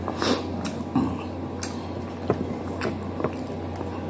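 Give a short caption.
A person eating chicken by hand close to the microphone: chewing, with irregular wet smacks and clicks of the mouth and fingers.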